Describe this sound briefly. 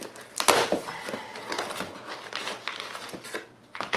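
Cardboard box being opened by hand and newspaper packing handled: a run of irregular paper crinkles, rustles and cardboard scrapes.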